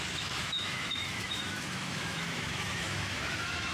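Street traffic: a steady low rumble of passing cars and motorcycles, with a faint high ticking that repeats about three times a second through the first second and a half.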